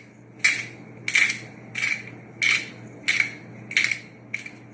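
Hand-twisted pepper mill grinding peppercorns: a short gritty crunch with each twist, about eight twists at a steady pace of roughly three every two seconds.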